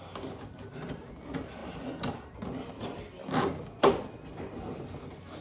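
Plastic seed-starting tray and its cover being handled and fitted, a run of light rustling and clacking with two sharper plastic knocks about half a second apart, a little past the middle.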